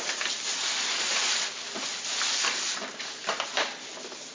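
Tissue paper rustling and crinkling as it is pulled about in a paper gift bag. It is loudest for the first three seconds, then dies down to a few scattered crackles.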